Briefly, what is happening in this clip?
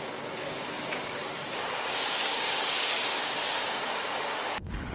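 A hot wok of browned pork belly sizzling and hissing as water goes in.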